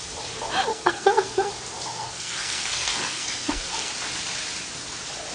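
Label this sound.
shower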